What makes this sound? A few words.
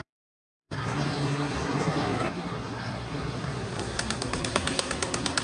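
birds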